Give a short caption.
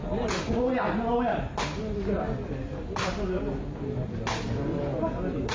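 Sepak takraw ball being kicked in a rally.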